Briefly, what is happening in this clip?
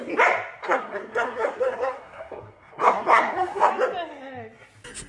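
A husky-type dog vocalizing in play: wavering, whining yowls that rise and fall in pitch, in three bouts with short pauses between.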